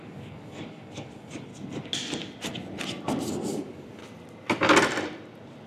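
A large knife cutting down through a crusty sesame-topped burger bun and its fillings onto a wooden board: a run of small crackles and crunches, then a louder crackling burst about five seconds in.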